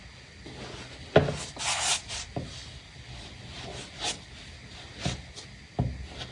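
Vans Old Skool canvas sneakers knocking and scuffing on a hard floor as a socked foot slides out of one shoe. There is a sharp knock about a second in, followed by a brief rubbing shuffle, then softer knocks and another sharp knock near the end.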